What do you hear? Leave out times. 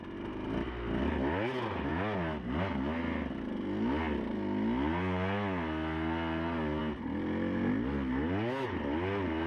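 KTM 200 XC-W's single-cylinder two-stroke engine revving up and down again and again through low-speed trail riding, with clattering and scraping as brush and branches strike the bike.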